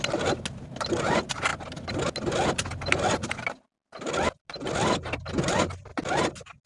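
Electric home sewing machine stitching a seam in short runs, its motor whine rising in pitch as each run starts. The sound cuts out briefly about three and a half seconds in and again near the end.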